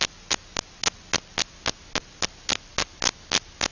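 Playback noise from a blank stretch of videotape: sharp static clicks about four times a second over a low mains hum.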